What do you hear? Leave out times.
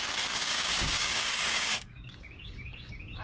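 Cordless electric ratchet spinning out the Tahoe's already-loosened front brake caliper bolts.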